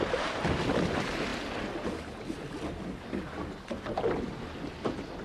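Wind and sea noise on an open boat deck, louder for the first two seconds or so, with a low steady hum underneath.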